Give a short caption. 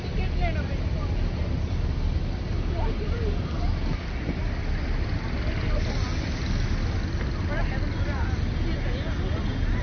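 City street ambience: a steady low rumble of road traffic and buses, with snatches of passers-by talking.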